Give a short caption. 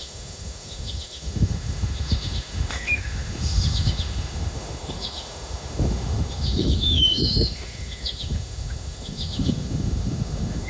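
Small birds chirping in short, quick trills, again and again, over an uneven low rumble of outdoor noise.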